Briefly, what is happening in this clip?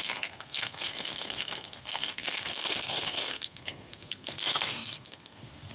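Plastic wrapping and cardboard packaging being handled.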